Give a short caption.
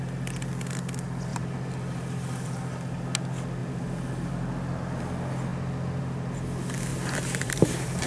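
Orange-and-white cat meowing in a series of short calls, about seven in all.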